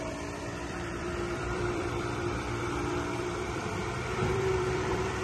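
Steady engine hum of a passenger tour boat under way, with a few held tones over a low rumble, growing a little louder about one and a half seconds in and again near the end.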